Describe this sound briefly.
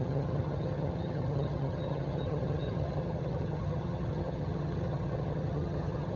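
Motorboat engine running steadily at low speed, a deep even drone, as the boat backs slowly away from the dock.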